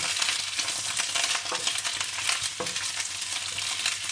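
Boiled baby potatoes in their skins sizzling in hot oil in a nonstick frying pan on high heat, stirred with a wooden spatula that knocks against the pan several times.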